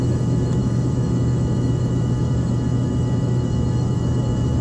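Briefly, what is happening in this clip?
Turboprop airliner heard from inside the cabin while climbing after take-off: a loud, steady propeller drone with a strong low hum and a set of steady higher tones above it, over a rushing background.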